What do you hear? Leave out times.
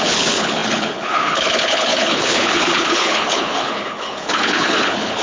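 Tesla P51 electromechanical telephone exchange at work.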